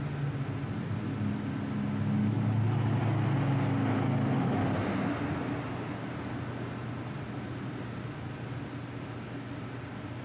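Steady low hum and hiss, with a louder low rumble that swells and fades between about one and a half and five and a half seconds in, like an engine passing.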